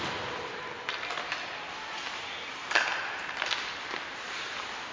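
Ice hockey play: scattered sharp clacks of sticks and puck, the loudest about three seconds in, over the steady hum of the arena.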